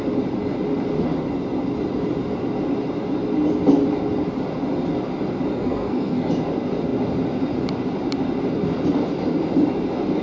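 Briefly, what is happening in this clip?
The Sancaka stainless-steel passenger train running along the track: a steady rumble of wheels on rail.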